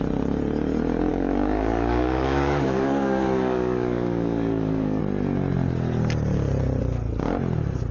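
Bajaj Pulsar NS200's single-cylinder engine heard from the saddle, revving up under acceleration for about three seconds, then falling steadily in pitch as the throttle closes, with a quicker drop near the end.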